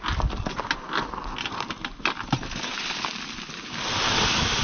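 A loaded wheelbarrow rattles and clicks over stony ground. Near the end it is tipped, and its load of soil pours out onto rocks with a steady rush of sliding earth.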